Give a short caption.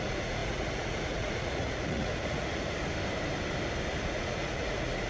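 An electric carpet machine's motor runs with a steady low hum and a thin whine.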